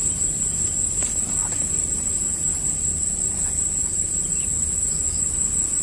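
Insect chorus trilling steadily at a high pitch, over a low, even rumble.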